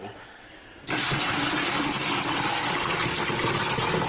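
Water running steadily into a container, starting suddenly about a second in, with a few small clicks in it.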